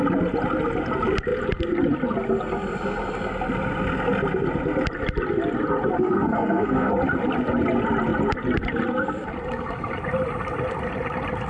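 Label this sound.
air bubbles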